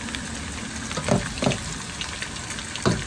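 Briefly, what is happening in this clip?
Onions deep-frying in a pot of hot oil, a steady sizzle, with a utensil knocking against the metal pot several times as they are stirred.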